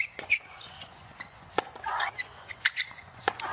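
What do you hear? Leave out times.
Tennis rally on a hard court: sharp racket-on-ball strikes and ball bounces.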